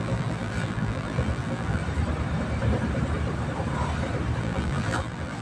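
A steady, loud low rumbling noise throughout, with a sharp knock about four and a half seconds in.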